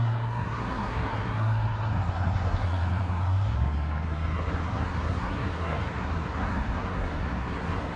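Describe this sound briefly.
City street traffic.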